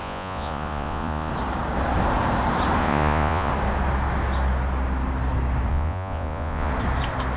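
Road traffic: a motor vehicle's engine going by on the street, a low rumble that swells about halfway through and eases off near the end.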